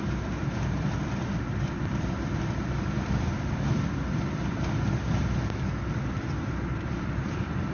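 Steady road and engine noise of a moving car, heard from inside the cabin as a low rumble.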